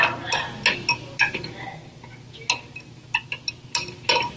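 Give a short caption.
Glass lab thermometer clinking lightly against the inside of a glass beaker of water: a scatter of faint, irregular clicks and taps.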